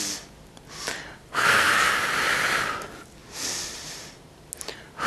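A woman breathing audibly in and out in time with a slow yoga movement: several faint breaths, one longer one in the middle. A few tiny clicks come just before the end.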